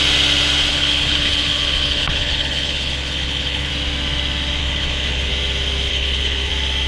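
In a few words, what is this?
skid steer engine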